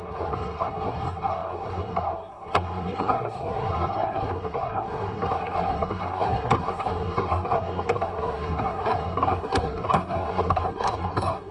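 Sewer inspection camera's push cable being pulled back through a clay drain line: a steady scraping rumble with a low hum and scattered clicks, briefly dropping about two seconds in.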